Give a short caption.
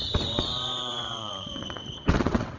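Consumer fireworks cake firing.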